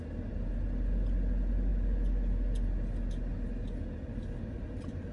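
Steady low rumble of a car's engine and road noise heard from inside the cabin while driving, a little louder from about half a second in, with a few faint clicks.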